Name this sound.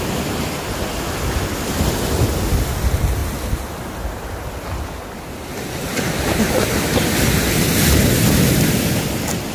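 sea waves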